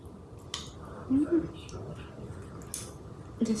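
Chopsticks and ramen noodles handled over a small ceramic bowl: two light clicks, with a short hummed vocal sound about one and a half seconds in.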